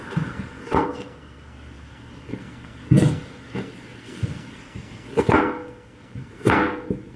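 A kitchen knife chopping on a cutting board: single sharp knocks, unevenly spaced about every second or two.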